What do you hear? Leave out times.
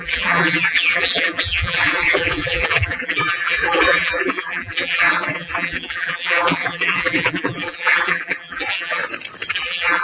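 Semolina being stirred into boiling ghee, sugar and mango liquid in an aluminium pan: irregular bubbling and spluttering with ladle strokes against the pan.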